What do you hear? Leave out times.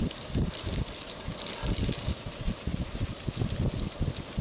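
Wind buffeting the microphone in irregular low gusts over a steady hiss of bicycle tyres rolling on a gravel trail, with a few faint clicks.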